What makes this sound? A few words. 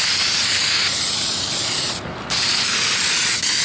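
spray can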